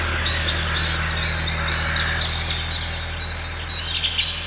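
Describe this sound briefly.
Old tractor with a mower running steadily, a low engine drone, while songbirds chirp over it again and again.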